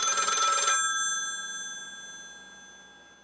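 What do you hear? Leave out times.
Telephone bell ringing.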